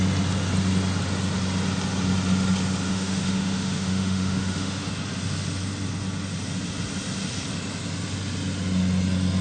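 Rice combine harvester running in the field, its diesel engine and threshing drum giving a steady low drone. The drone eases off for a few seconds and comes back up near the end.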